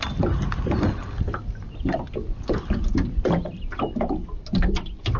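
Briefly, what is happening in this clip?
Small waves lapping and slapping against an aluminum boat hull in irregular splashes and knocks.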